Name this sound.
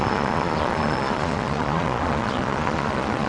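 traffic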